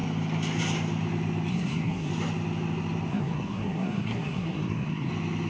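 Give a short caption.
Tata tipper truck's diesel engine running steadily while it drives the Hyva hydraulic hoist that lifts the loaded body to dump mud.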